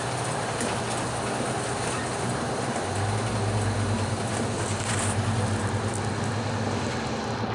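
Scania K310UB city bus heard from inside the cabin: its diesel engine hums under way with road noise and a few rattles. The engine sound grows stronger for a few seconds, then dies down near the end as the bus slows and pulls up at a stop.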